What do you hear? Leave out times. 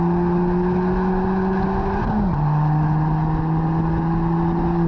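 A 2018 Ford Fiesta ST's turbocharged 1.6-litre four-cylinder through an aftermarket Thermal R&D cat-back exhaust, run hard at full throttle on a race track: the engine note climbs and drops back at each of several upshifts.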